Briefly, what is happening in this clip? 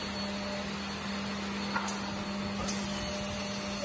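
Winmax DET2200-6 six-spindle double end tenoner running.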